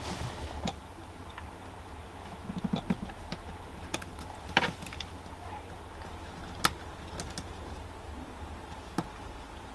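Scattered small clicks and ticks as a model railway check rail is slid into the moulded plastic chairs of a turnout kit's sleeper base and pressed into place by hand, over a steady low hum.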